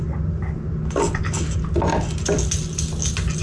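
Plastic baby toys knocking and clattering against a wooden box three times, about a second, two seconds and two and a half seconds in, over a steady low hum.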